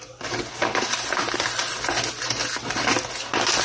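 Kraft-paper pouch crinkling and rustling as it is handled and reached into, with scattered small sharp ticks.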